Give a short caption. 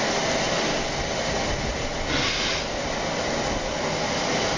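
Narrow-gauge Puffing Billy locomotives.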